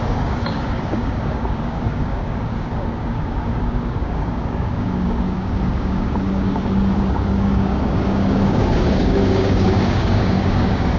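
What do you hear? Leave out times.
Road traffic on a city avenue: cars driving past steadily.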